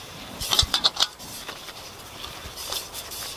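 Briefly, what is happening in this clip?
Small metal clicks and scrapes from a Jetboil backpacking stove burner being handled and turned on a screw-on gas canister.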